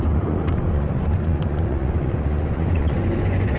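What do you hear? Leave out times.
Steady low engine hum of heavy machinery and road traffic.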